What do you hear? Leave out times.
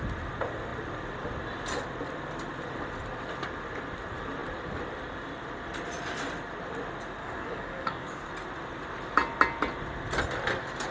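A long metal ladle scraping and knocking against a large steel cooking pot as a thick minced-meat mixture is stirred in butter. There are scattered clinks.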